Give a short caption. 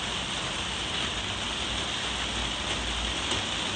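Heavy rain falling steadily, heard from inside a conservatory as an even hiss.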